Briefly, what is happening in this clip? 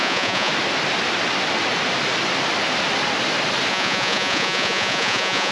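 Waterfall pouring over rock ledges and cascading through a rocky stream: a loud, steady, even rush of falling water.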